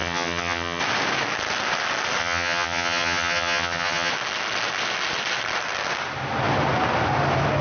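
A long string of firecrackers going off in a rapid, unbroken crackle that stops suddenly about six and a half seconds in, after which a lower, steadier din takes over.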